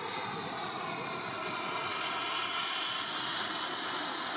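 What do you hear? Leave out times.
Radio-controlled model F-86 Sabre jet flying past, a steady rushing jet noise that grows louder as the plane comes closer.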